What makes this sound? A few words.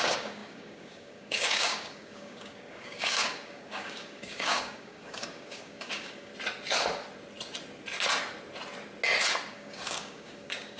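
spoon and bowl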